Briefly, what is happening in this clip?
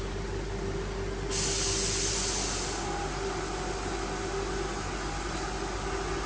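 Double-deck SNCF passenger train pulling out of the station.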